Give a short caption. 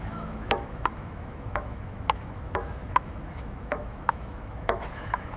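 Table tennis rally.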